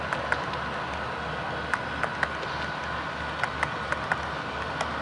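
HO scale model train cars rolling past on the layout's track, wheels clicking sharply a few times a second over a steady rolling hum.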